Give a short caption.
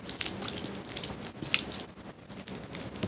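Orange slime being kneaded and stretched between the hands, making irregular small sticky clicks and crackles.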